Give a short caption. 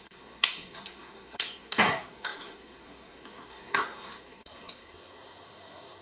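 Pieces of cinnamon stick broken off and dropped into a stainless steel mixer-grinder jar.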